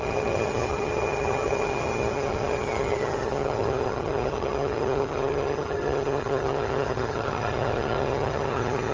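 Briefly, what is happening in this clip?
Cast stretch film production line running, a steady industrial machine hum with a held mid-pitched tone.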